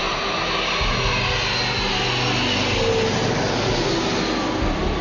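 Twin-engine jet airliner passing low overhead on final approach: the loud rush and whine of its jet engines, with the whine falling in pitch as it goes over.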